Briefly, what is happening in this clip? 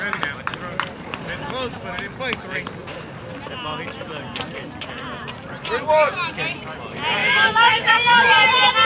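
Several high-pitched girls' voices cheering and yelling at once.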